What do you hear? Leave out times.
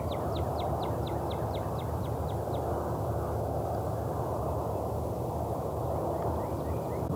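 Hushed whispering voices over a steady low rumble.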